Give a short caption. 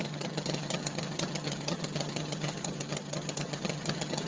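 1939 Harley-Davidson Knucklehead overhead-valve V-twin running just after being started on freshly replaced valves.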